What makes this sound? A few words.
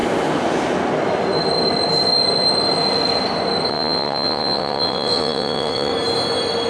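train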